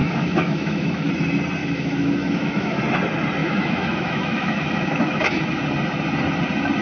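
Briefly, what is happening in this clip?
LiuGong 922E hydraulic excavator's diesel engine running under working load as the machine digs and moves soil, its note swelling and easing a little with the digging. A few short knocks sound from time to time.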